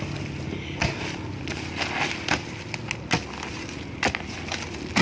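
Hoe blade chopping into dry soil while a planting hole is dug: about six sharp strikes, roughly one a second, the first the loudest.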